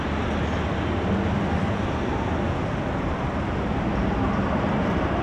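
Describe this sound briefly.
Road traffic: a steady rush of vehicles.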